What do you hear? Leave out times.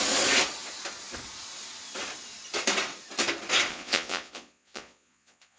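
Cordless drill running on aluminium floor slats in two bursts.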